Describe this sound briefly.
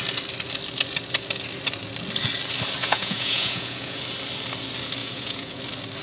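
Egg frying in a nonstick frying pan, a steady sizzle and crackle, with scattered clicks and scrapes of utensils against the cookware.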